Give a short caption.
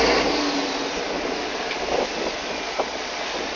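Wind buffeting the microphone over sea water rushing past a boat: a loud, steady rushing noise.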